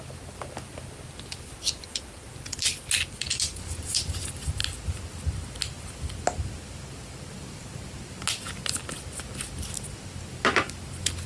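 Sharp clicks and ticks of small glass nail polish bottles and their plastic caps being handled and opened, several in quick succession about two and a half seconds in, then single clicks spaced out after.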